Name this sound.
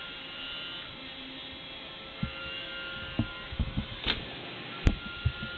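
shotgun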